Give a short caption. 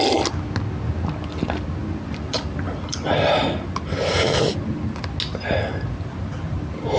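Close-up mouth sounds of eating and drinking from a foam cup: small wet clicks of chewing between five noisy bursts.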